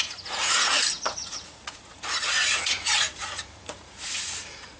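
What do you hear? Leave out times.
Hand scraper scraping old, flaking clear coat off wooden bench slats: runs of quick back-and-forth strokes with quieter pauses between them.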